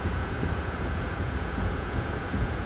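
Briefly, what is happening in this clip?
Steady ride noise of a moving Amtrak passenger train, heard from inside the car: an even low rumble with rattle from the wheels running on the rails.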